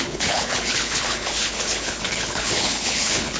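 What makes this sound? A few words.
packing wrap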